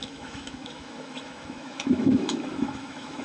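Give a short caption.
Underwater pool ambience picked up by a submerged camera.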